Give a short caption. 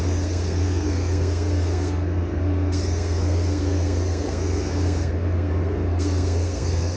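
Compressed-air spray gun hissing as it lays a colour coat on a car bumper, over the steady low hum of the spray booth's air system.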